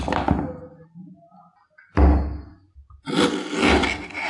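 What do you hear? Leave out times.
A chef's knife chopping through raw potato on a bamboo cutting board.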